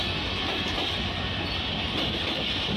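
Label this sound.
train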